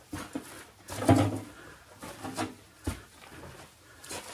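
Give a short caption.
Irregular footsteps and scuffs over ash and broken debris, mixed with handling knocks, in a small hard-walled room.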